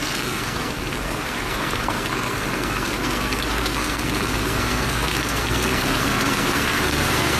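Jeep Wrangler JK crawling through a muddy water-filled rut, its engine running low and steady under the slosh and splash of water pushed ahead of the tires. The water noise grows louder as the Jeep comes closer.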